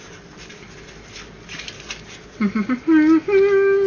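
A person humming a short tune: a few quick notes, then two held notes, the second higher.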